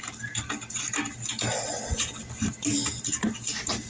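Scattered, irregular small clicks and taps of fingers handling wiring and plastic connectors inside an opened inverter generator.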